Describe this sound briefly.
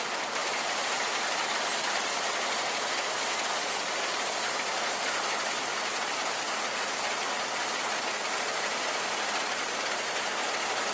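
Rostselmash Vector 420 combine harvester at work cutting and threshing grain, heard from on the machine: a loud, steady mechanical din of the diesel engine, header and threshing drum.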